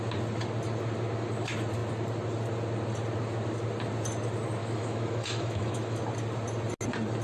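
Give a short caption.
A wooden rolling pin rolling out rice-flour roti dough on a board.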